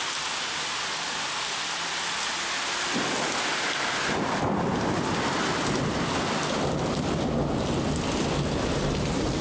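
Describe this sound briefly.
Heavy rain pouring down with a steady hiss.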